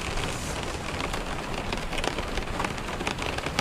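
Rain pattering on a car's roof and windows, heard from inside the cabin as a steady patter of many small ticks.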